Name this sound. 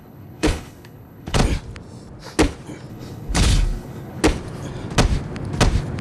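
punches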